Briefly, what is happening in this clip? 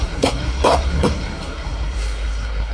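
A leather cricket ball bounced on the face of a Spartan Striker English willow cricket bat, tapping to test the bat.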